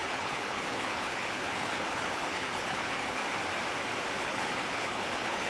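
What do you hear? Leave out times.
Steady, even hiss like rushing water or a fan, unchanging throughout, with no other sound standing out.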